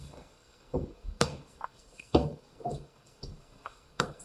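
A handful of irregular soft taps and knocks from hands pressing and patting modelling clay flat against a tabletop, the loudest about one and a half seconds in.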